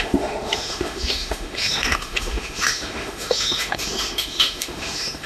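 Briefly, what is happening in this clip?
Metal spoon clicking and scraping against a plate of rice during eating, with soft chewing.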